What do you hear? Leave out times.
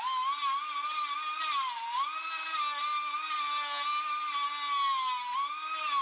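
Cutoff wheel grinding down a rusted sway bar end link stud to make it flush with the suspension arm. After a few clanks as the tool is set in place.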